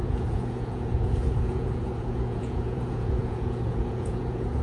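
Steady low background hum with a faint drone, broken only by a few faint ticks.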